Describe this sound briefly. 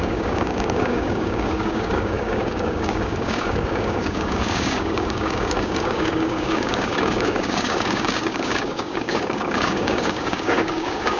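Downhill mountain bike ridden down a dirt trail, heard from a camera mounted on its fork.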